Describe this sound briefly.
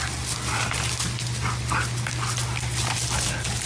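Two yellow Labradors playing tug of war with a stick: faint dog noises with scattered small clicks and scuffs from the tussle, over a steady low hum.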